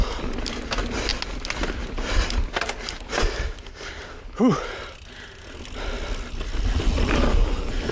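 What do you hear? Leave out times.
Niner Jet 9 RDO mountain bike ridden along a dirt singletrack: tyre noise over the dirt with frequent rattles, clicks and knocks from the bike as it goes over bumps, under a low rumble of wind on the microphone.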